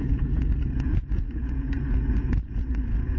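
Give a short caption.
Ride noise picked up by a handlebar-mounted action camera on a bicycle rolling over paved sidewalk: a heavy low rumble of wind and road, with frequent sharp knocks and rattles as the bike goes over bumps.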